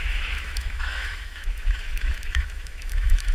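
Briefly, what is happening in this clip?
Skis hissing and scraping over snow, heard from a camera on a moving skier, with wind rumbling on the microphone.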